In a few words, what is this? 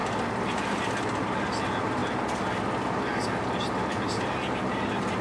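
bus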